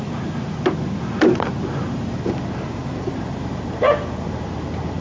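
A dog giving a few short barks, with a sharp click just after the second one.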